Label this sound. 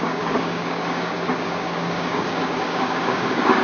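vacuum cleaner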